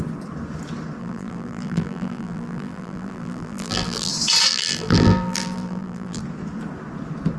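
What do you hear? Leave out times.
Handfuls of salted shredded cabbage scooped from a stainless steel mixing bowl and packed into a glass mason jar: soft rustling and scraping, with a couple of louder knocks of the bowl or jar.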